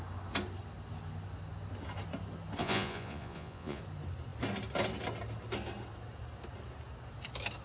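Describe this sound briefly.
Sheet-metal cover of a breaker panel being fitted back onto the box: scattered light metallic clicks, scrapes and knocks, over a steady low hum.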